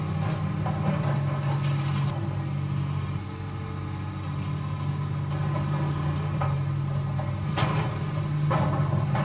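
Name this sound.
excavator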